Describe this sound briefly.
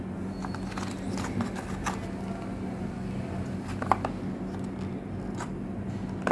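Scattered small clicks, taps and scrapes from handling a glass perfume bottle and its cardboard box on a tabletop, over a steady low hum.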